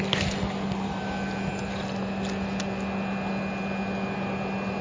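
A steady low hum at an even pitch, over faint hiss, with a few light clicks in the first second.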